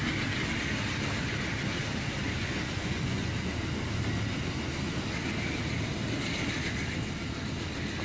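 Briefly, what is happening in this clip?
Amtrak Amfleet passenger coaches of a moving train rolling past, their wheels running on the rails.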